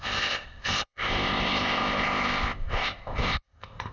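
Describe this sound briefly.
Power tool running on the suspension bolts in several short bursts.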